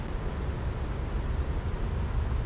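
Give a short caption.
Steady low rumble of water rushing through the dam's open gates, with a few small clicks over it.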